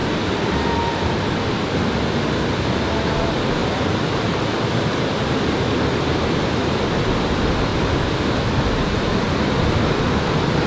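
Steady rush of water from a waterfall, an even, unbroken noise.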